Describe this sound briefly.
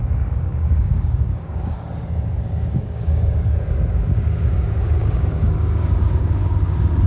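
Piper PA-28 single-engine propeller plane on final approach, its engine and propeller growing louder as it comes in low.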